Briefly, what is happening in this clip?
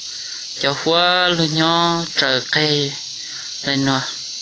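Steady, high-pitched insect chorus, with a person speaking in short phrases over it; the voice is the loudest sound.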